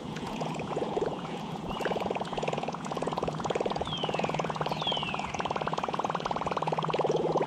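Baitcasting reel cranked in short spells during a topwater retrieve: a fast whirring click that grows louder near the end. A bird gives two falling whistled calls in the middle.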